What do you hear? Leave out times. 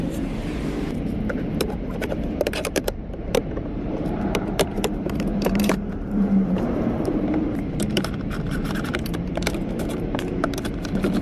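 Plastic lower dashboard trim and clips of a 2020 Lincoln Navigator clicking and scraping as the panels are worked loose by hand: many sharp clicks over a steady low hum.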